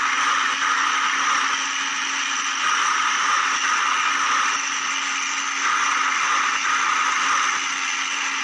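Small electric motor of a DIY miniature construction machine whirring steadily, with a low steady hum under a higher whine.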